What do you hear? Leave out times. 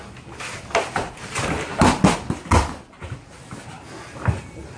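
Boxing-gloved punches and kicks landing on a hanging punching-dummy bag, about ten hits in uneven combinations.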